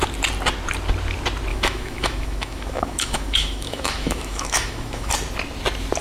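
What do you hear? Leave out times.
Close-miked chewing of crispy fried bánh khọt, with many sharp crunches and wet mouth sounds throughout.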